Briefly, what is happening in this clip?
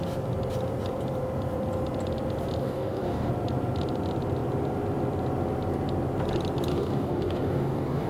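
Car engine and tyre noise heard from inside the cabin while driving, the engine note rising and falling gently with speed.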